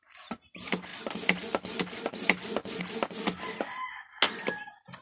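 A chicken calling, in what sounds like a rooster's crow, pulsing and lasting about three seconds, followed by a single sharp click.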